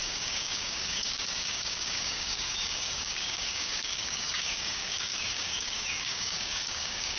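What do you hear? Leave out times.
Steady rain, with many small drop ticks scattered through it and faint short falling chirps now and then.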